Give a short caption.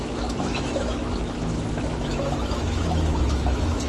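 Aquarium water circulating: a continuous trickling and pouring of water under a steady low hum.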